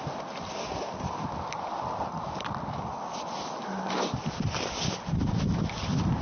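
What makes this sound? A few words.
footsteps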